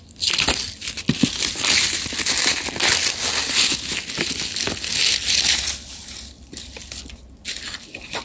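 Packaging on a disc box set being torn and crinkled open by hand: a dense crackle for about six and a half seconds, then quieter rustling as it is handled.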